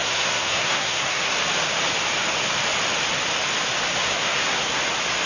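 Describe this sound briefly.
Fast mountain river rushing over boulders: steady, unbroken white-water noise.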